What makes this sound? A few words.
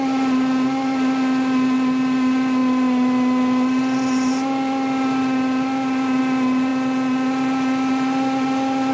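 hammer drill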